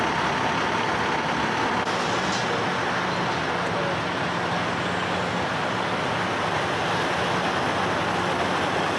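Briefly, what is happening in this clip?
Steady engine and roadway noise from heavy trucks idling at a freeway roadside.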